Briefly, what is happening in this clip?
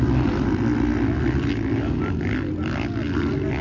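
Several motocross dirt bike engines running together on the track, a steady drone whose pitch wavers up and down as the riders work the throttles.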